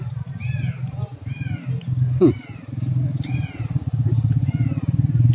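A small animal calling repeatedly, about two short high arched calls a second, over a low engine drone that grows louder in the second half. A brief low hum comes about two seconds in.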